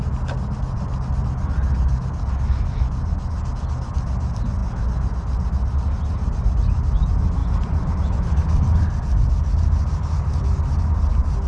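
Hand sanding an oxidized plastic headlight lens with 2000-grit sandpaper on a foam disc holder: continuous scratchy rubbing as the pad is worked back and forth over the lens.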